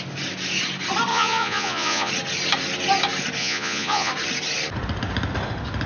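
Rapid back-and-forth rubbing strokes, like hand sanding or filing, about four a second. About four and a half seconds in they stop abruptly and give way to a steady low rumble.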